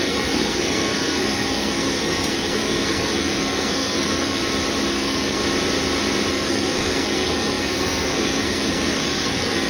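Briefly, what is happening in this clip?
Siemens Symbia S SPECT gantry humming steadily: an even machine drone with a few held low tones, from its drive motors and cooling fans as the detector heads move slowly.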